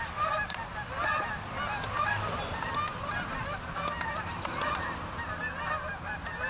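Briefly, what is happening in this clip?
A large flock of geese honking, many overlapping calls at once without a pause.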